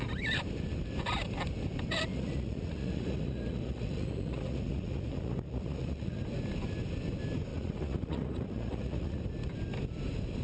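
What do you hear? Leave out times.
Steady, loud rush of airflow buffeting the microphone of a camera mounted on a rigid-wing hang glider in flight.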